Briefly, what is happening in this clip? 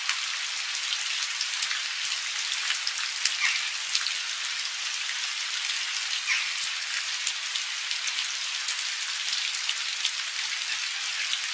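Chopped onions and curry leaves sizzling in hot oil in a frying pan: a steady hiss with scattered small crackles and pops.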